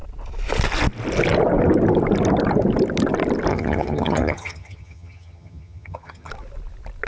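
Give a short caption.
A person jumping into a swimming pool.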